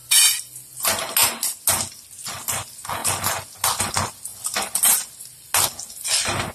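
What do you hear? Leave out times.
A steel spoon stirring a tempering of urad dal, mustard seeds and curry leaves frying in a small pan.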